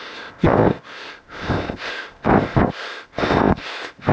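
A cyclist breathing hard, with a loud breath roughly every second: out of breath from riding up a steep section.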